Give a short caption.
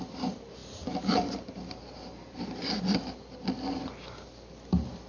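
Handling noise from a phone held against the face and hair: faint, irregular rubbing and scraping rustles.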